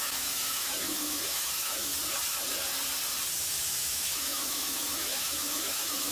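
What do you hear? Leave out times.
Belt grinder running with a 440C stainless steel knife blade pressed against the abrasive belt in a bevel jig: a steady, loud grinding hiss that swells and eases slightly as the blade is worked along the belt.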